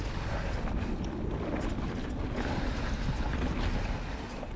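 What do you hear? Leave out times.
Wind rushing over the microphone and mountain bike tyres rumbling down a dirt trail, with a steady run of rattles and knocks from the bike over the bumps.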